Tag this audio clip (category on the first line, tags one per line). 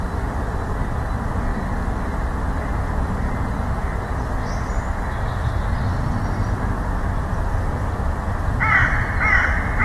Soundscapes > Nature
soundscape
natural-soundscape